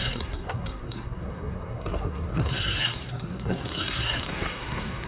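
Fishing rod and reel handled and wound while playing a hooked cod: small mechanical clicks and rattles over a steady low rumble.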